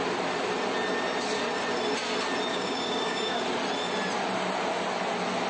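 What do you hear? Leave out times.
Steady, loud rushing airflow noise, even throughout.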